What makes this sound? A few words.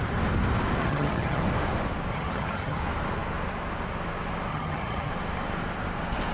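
ambient noise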